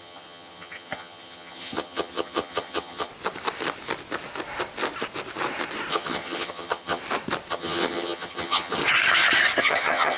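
Puppy mouthing and chewing a plush toy, with a quick run of small clicks and snuffles starting about one and a half seconds in that grows louder and denser near the end.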